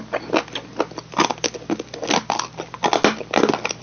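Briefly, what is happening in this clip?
Close-miked biting and chewing of crispy fried chicken drumsticks: many sharp, irregular crunches of the fried coating with wet chewing between them.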